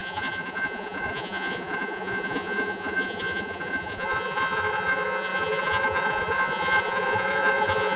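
A bell rings in a steady pulse about twice a second. About three and a half seconds in, a diesel locomotive's multi-note air horn sounds and holds as a chord.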